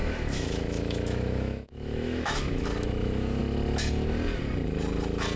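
A steady engine-like hum runs throughout, with a few sharp metallic clinks and scrapes from steel tongs in a stainless steel pan of water.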